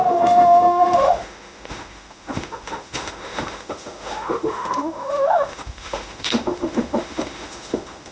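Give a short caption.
A backyard flock of hens and roosters clucking and calling on and off, with short pitched calls that rise, fall or hold.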